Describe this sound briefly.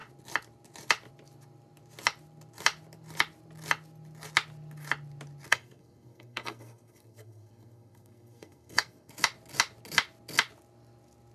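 Chef's knife chopping an onion on a wooden cutting board.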